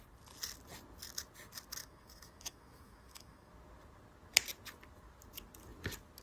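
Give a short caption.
Steel scissors cutting through felt: a faint, irregular series of short snips as a felt backing is trimmed close along an edge.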